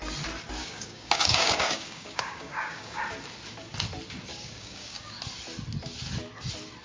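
Small trowel scraping and smoothing wet sand-and-cement mortar spread on cardboard, in irregular strokes; the loudest stroke is a rasping scrape about a second in.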